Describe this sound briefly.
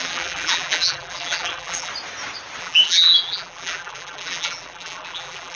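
Small caged finches chirping: short, sharp calls that sweep down in pitch, coming at irregular intervals, sometimes two or three in quick succession.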